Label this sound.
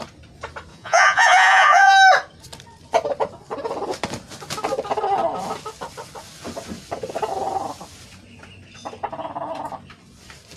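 rooster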